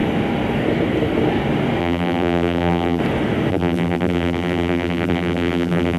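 Steady low rumble of outdoor ambient noise.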